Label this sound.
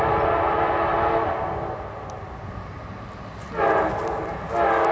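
train horn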